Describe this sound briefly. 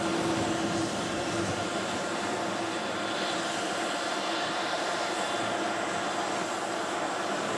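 Boeing 787-8 Dreamliner's GE turbofan engines running at taxi idle: a steady jet whine made of several held tones.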